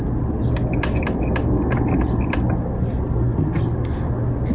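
Scattered light metallic clicks and taps of hands starting the mounting bolts on a replacement electric starter of an outboard motor, mostly in the first half, over a steady low hum.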